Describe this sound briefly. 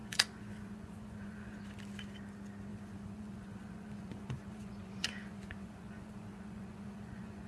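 Clear acrylic stamp block tapping and clicking against a Versamark ink pad and the work surface as a rubber stamp is re-inked and pressed onto cardstock: a few short sharp clicks.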